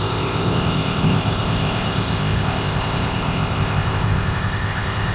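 Twin turbofan engines of an F-22 Raptor fighter jet running as the jet rolls along the runway: a steady, loud jet noise with a deep rumble and a thin high turbine whine over it.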